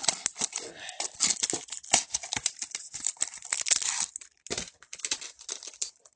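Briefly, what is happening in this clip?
Plastic wrapping on a box of trading cards being cut and torn open.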